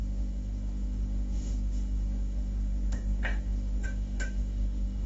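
A few faint taps and scrapes of a metal spoon against a saucepan, mostly in the second half, over a steady low hum.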